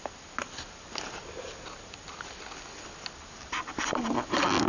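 A few light clicks of small plastic toy dolls being handled and set into a toy Ferris wheel. Near the end there is a louder burst of rustling and knocking as the camera is moved about.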